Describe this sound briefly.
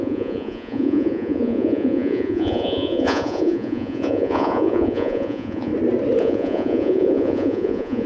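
A flock of domestic pigeons cooing, many birds' calls overlapping in a continuous low warbling.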